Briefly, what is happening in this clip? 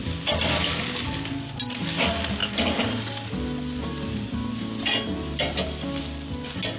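Rib-eye steaks sizzling on a charcoal grill grate.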